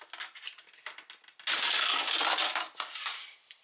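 Plastic screen bezel of an Acer laptop being pulled off the display lid. Scattered small clicks as its snap-fit latches let go, then a loud crackling of flexing, unsnapping plastic lasting about a second, a little before halfway through, and a few last clicks.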